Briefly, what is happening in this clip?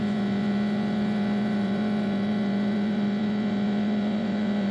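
Cabin noise of a Singapore Airlines Airbus A330-300 climbing out after takeoff, heard inside the cabin beside the wing-mounted Rolls-Royce Trent 700 turbofan: a loud, steady drone with a strong low hum and many steady tones above it.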